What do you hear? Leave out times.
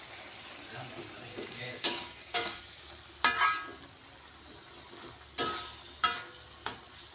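Metal spatula scraping and knocking against an aluminium wok as spice paste is stirred, in scattered strokes.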